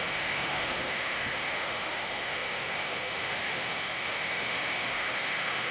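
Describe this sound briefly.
Boeing 777's twin jet engines spooling up for takeoff.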